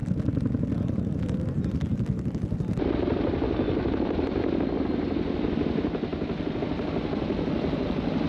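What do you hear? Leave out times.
A formation of military helicopters, AH-1 Cobra attack helicopters among them, flying past overhead with a steady rotor and engine roar.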